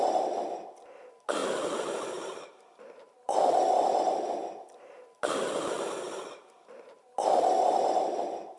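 Loud, rasping, mask-like breathing in a slow, even rhythm, one breath about every two seconds, inhales and exhales alternating: a Darth Vader-style respirator breathing effect.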